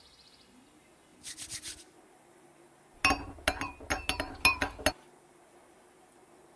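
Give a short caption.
A metal spoon stirring in a drinking glass, clinking against the glass in two quick runs of light taps.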